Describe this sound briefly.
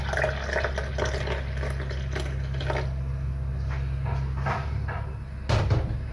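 Milky tea poured from a glass French press into a porcelain cup.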